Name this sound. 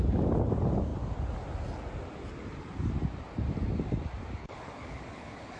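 wind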